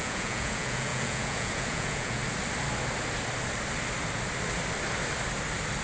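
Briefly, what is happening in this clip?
Steady rushing splash of a large fountain's jets falling into its basin, with a low traffic hum beneath.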